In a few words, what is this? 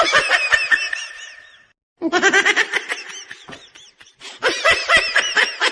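laughter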